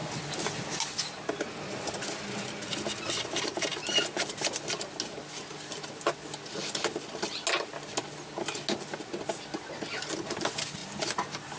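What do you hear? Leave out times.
Handling noise of metal airgun parts being assembled on a workbench: irregular small clicks, taps and scrapes as parts are fitted and screws are turned with a screwdriver.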